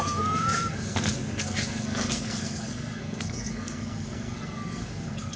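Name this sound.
baby monkey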